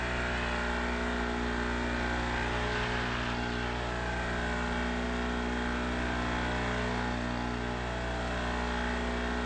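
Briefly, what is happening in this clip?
Paramotor engine and propeller running steadily in flight, holding one pitch throughout.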